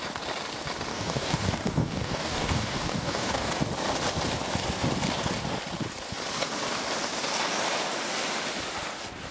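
Wind rushing over the microphone of a skier's camera moving fast over snow, a loud steady rush that swells and eases a little, mixed with the hiss of skis sliding on snow.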